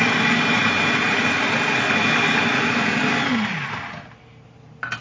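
Small electric food chopper running at full speed, its blades whirring through a chopped green vegetable mixture, then spinning down with a falling pitch about three and a half seconds in when the cup is released. A couple of light clicks near the end.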